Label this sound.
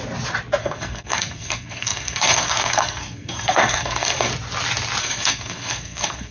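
plastic bag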